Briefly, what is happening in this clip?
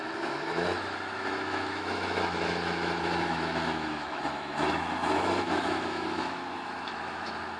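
G240 tractor's engine working under load as the tractor, fitted with a rear Garda blade, pushes chopped silage across the trench silo.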